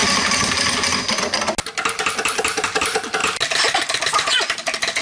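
Hydraulic shop press and its pump running as the ram presses a bearing race onto a Massey Harris steering worm shaft, a fast even clatter of clicks over a steady hum. The sound changes abruptly about two seconds in.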